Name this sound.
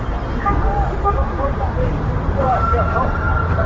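street traffic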